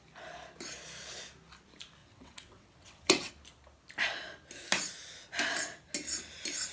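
Fork and spoon clinking and scraping against a plate of noodles, a few sharp clinks among softer scrapes.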